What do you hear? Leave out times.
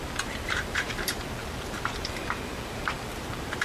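Scattered small clicks and light clinks of a Shimano Corsair 400 baitcasting reel's parts being handled and fitted together. They come closer together.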